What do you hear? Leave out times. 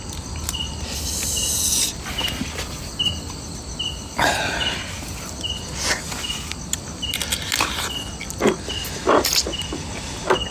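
An insect chirping steadily, one short high chirp repeated at even spacing. Over it come scattered sharp cracks and clicks.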